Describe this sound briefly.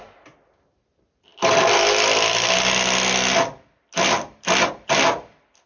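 Cordless drill/driver driving long LedgerLOK structural wood screws through a timber ledger board into the logs. It goes in a few short bursts.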